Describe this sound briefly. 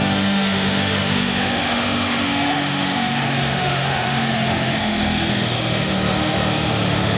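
1979 Chevrolet pickup's big-block V8 running hard at high revs under full load as it drags a pulling sled.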